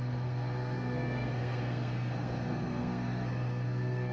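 Lawn mower engine running steadily at a constant speed.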